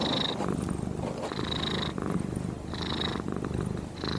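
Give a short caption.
Tabby-and-white cat purring close up.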